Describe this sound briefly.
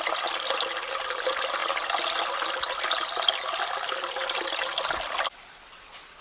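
A string of sharp knocks and clicks.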